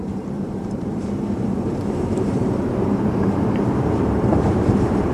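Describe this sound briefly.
Tesla Model S on the move: tyre and road noise with a steady low hum, slowly growing louder as the car gathers speed. No suspension rattle stands out.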